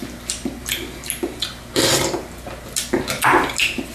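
Close eating sounds: wet chewing and mouth smacking on a mouthful of broth-moistened pad thai noodles, with short clicks of a spoon and chopsticks against ceramic bowls and a longer wet sound about one and a half seconds in.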